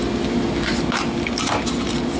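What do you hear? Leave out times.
Scattered light clicks and knocks of household things being handled and moved during cleaning, over a steady low hum.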